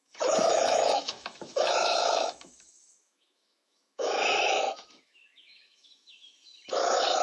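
Anteater calls: four short calls, each under a second, with gaps of one to two seconds between them.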